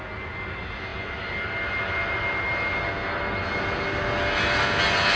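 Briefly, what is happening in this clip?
Airbus A320-232's IAE V2500 turbofan engines at takeoff power during the takeoff roll: a steady jet rumble and hiss with a high whine, growing steadily louder as the aircraft closes in.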